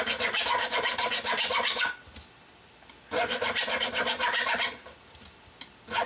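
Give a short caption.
A file worked rapidly back and forth along the ends of newly installed guitar frets, dressing the fret ends. It comes in three bouts of quick strokes with short pauses between them.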